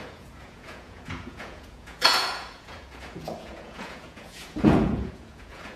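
Kitchen handling sounds at a counter: small clicks and knocks of dishes and utensils being moved. There is a sharp, bright clatter about two seconds in and a heavier, duller thud near five seconds.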